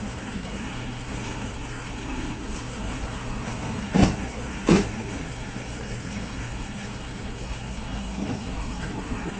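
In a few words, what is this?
car horn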